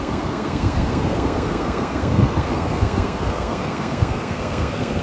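Floodwater rushing steadily down a concrete river channel, with wind buffeting the microphone in uneven low rumbles.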